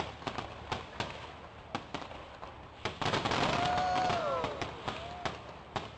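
Aerial fireworks display: a rapid string of sharp bangs and crackles from bursting shells. About halfway through comes a denser, louder stretch carrying several falling whistling tones.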